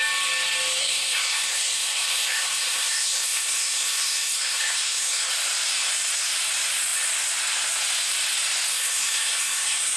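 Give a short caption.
Steam locomotive blowing a loud, steady hiss of steam from its cylinder cocks as it starts to pull away.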